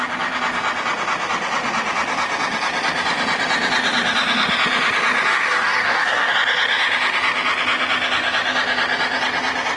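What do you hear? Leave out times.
HO scale model train running along the track, its wheels and drive making a rapid, fine, continuous rattle.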